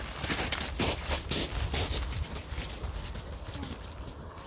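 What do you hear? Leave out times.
Wind rumbling on the microphone.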